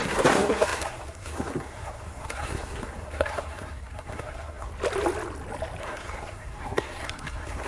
Berville-sur-Mer, France - Seine river
Sound of the waves in front of the Seine river, during the high tide.